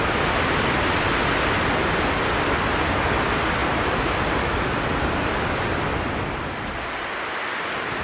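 Steady rushing noise of wind in a conifer forest, strong at the low end, which eases about seven seconds in.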